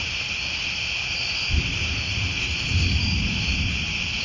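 A steady chorus of crickets trilling, with a low rumble coming in and fading out in the middle.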